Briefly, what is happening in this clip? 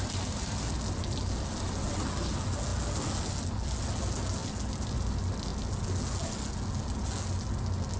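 A garden hose spray nozzle sprays a fan of water onto a yacht's white fibreglass bow bulwark, wetting it down before the wash. It makes a steady hiss and spatter over a constant low rumble.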